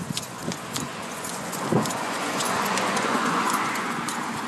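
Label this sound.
footsteps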